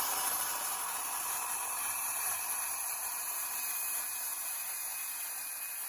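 Milwaukee M18 cordless circular saw running steadily under load as it rips lengthwise through a wooden bottom plate, the blade whirring and rasping through the wood.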